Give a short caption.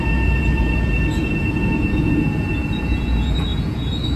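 A train running past.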